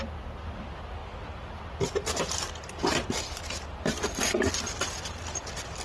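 Screws and small hardware clicking and rattling as a hand rummages through a cardboard box of parts: a quick run of small clicks starting about two seconds in and lasting about three seconds.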